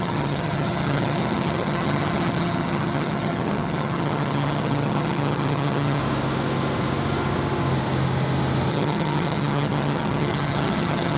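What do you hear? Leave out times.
Big tractor diesel engines.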